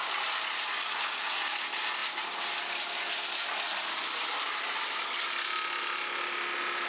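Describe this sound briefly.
Vermeer BC1000 brush chipper running loud and steady while cut brush and branches are fed through it, the machine's note shifting now and then.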